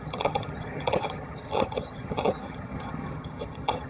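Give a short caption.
Spine of a Root 2.0 bushcraft knife struck down a ferrocerium rod over tinder, about six short, sharp scrapes at uneven intervals: repeated tries to throw sparks onto wood shavings to start a fire.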